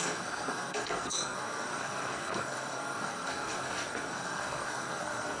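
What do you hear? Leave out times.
Steady hiss of a gas hob burner heating a glass beaker of foaming linseed oil.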